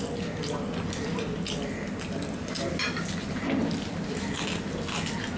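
Close-up eating sounds: scattered wet mouth smacks and clicks as fingers are licked and wiped across plates to finish the food, a little louder about two and a half and three and a half seconds in, over a steady low hum.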